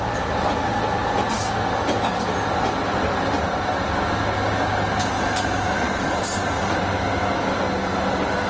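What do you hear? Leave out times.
Electric Sprinter train running, heard from the driver's cab: a steady rolling rumble with a motor whine that drifts slowly in pitch. Occasional clicks come from the wheels over rail joints and points, with a few brief high squeaks.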